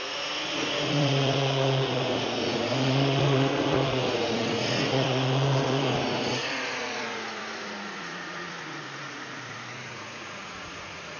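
Metabo LF 724 S paint remover running under load, its carbide-bladed drum milling a rubber coating off a board at 0.3 mm depth, with its connected dust-extractor vacuum running. About seven seconds in the tool is switched off and its motor winds down in falling pitch while the extractor keeps running.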